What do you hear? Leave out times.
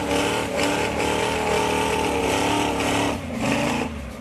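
First-generation Ford SVT Lightning's 5.8-litre V8 revving hard during a burnout, the rear tyres spinning.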